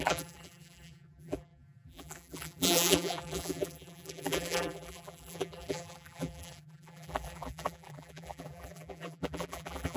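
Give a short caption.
Shopping packaging being torn open and crinkled by hand in a series of irregular rustles and sharp tearing strokes, over a low steady hum.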